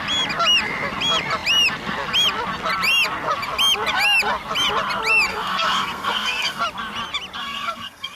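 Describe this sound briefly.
Mixed waterbird colony calling.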